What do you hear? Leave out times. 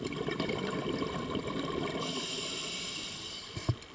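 Scuba diver's breathing through a demand regulator, heard through the underwater camera housing: a short hiss of air on each breath.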